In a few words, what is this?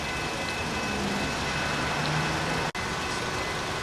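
engine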